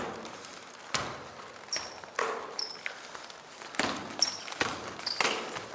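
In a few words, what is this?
basketball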